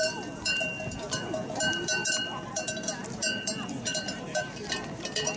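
Bells worn by a flock of Racka sheep clanking irregularly, a few strikes a second, as the flock is driven along; a second, differently pitched bell comes in near the end.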